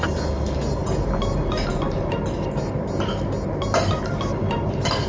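Metal forks and spoons clinking and scraping on ceramic plates and bowls during a meal, with a few short clinks, the sharpest about four seconds in.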